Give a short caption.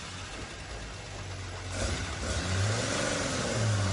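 Datsun L-series inline-six in big-bore tune being revved.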